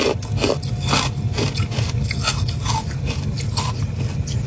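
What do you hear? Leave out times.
Close-miked crunching and chewing of porous white carbonated ice, a dense run of sharp crackles and crunches, over a steady low rumble.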